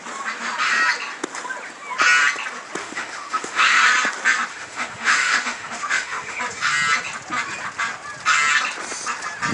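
Backyard fowl calling over and over, a short call every second or so.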